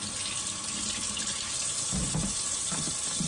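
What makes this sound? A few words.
kitchen tap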